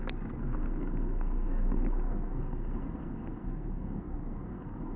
contact microphones placed on a wooden beam of abandoned warehouse